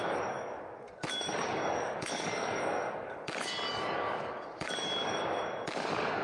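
Glock 20 Gen 5 10mm pistol fired five times at an unhurried pace, a little over a second apart. Each shot trails a long echo and the ringing clang of struck steel plates.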